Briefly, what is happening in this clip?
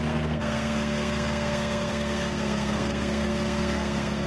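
A boat's engine running steadily, its low drone stepping slightly up and down in pitch a few times.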